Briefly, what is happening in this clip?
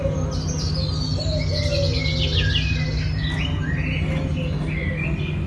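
Many birds chirping and singing from a nature film's soundtrack played over cinema speakers, with a steady low hum underneath.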